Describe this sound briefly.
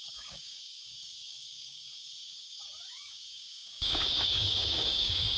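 A steady, high-pitched insect chorus, with low bumps and rustles as a rooftop tent is packed down.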